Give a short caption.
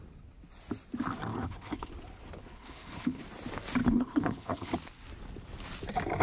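Pushing on foot through dense, dry, leafless brush: branches scraping and swishing against clothing and dry grass and twigs crunching underfoot, in irregular bursts.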